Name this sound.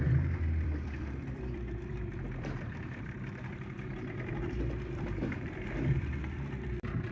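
boat engine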